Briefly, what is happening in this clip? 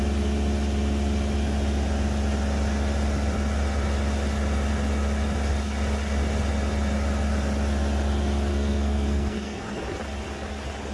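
Boat's outboard motor running steadily under way, a constant low hum.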